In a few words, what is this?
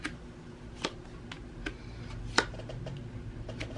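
clicks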